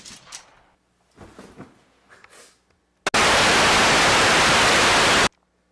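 A loud crack right at the start, then a few rougher noisy bursts, then about two seconds of loud, even TV static hiss that starts and cuts off abruptly: the sign of a lost live video feed.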